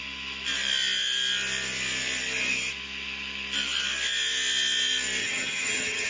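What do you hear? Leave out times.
A mini wood lathe's small motor runs steadily with a humming whine while a hand-held chisel cuts into spinning low-density balsa.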